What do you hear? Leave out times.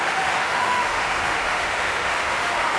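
Steady applause, many hands clapping at an even level.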